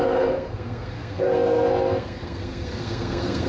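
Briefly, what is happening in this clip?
Norfolk Southern diesel freight locomotive's air horn blowing: two long blasts, a short one and another long one.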